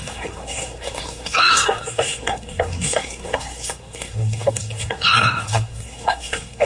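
Newborn puppies suckling at their mother's teats: constant small wet clicks and smacks, with two short high squeaks from a puppy, about a second in and again about five seconds in.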